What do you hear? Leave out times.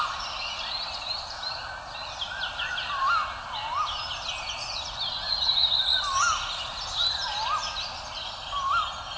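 Several birds singing at once, with dense high chirps and trills.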